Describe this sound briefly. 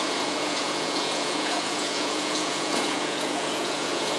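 Steady hum of aquarium pumps with an even rush of moving water, a few low tones held constant underneath.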